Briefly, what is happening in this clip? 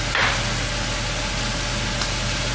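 Large kitchen knife cutting a sweet potato into fries on a plastic cutting board.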